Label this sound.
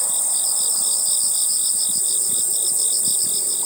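crickets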